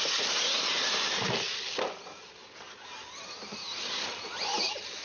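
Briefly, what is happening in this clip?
Losi LMT radio-controlled monster trucks racing on dirt: electric motors whining and tyres scrabbling and spraying dirt.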